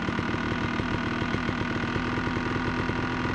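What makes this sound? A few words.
motorcycle engine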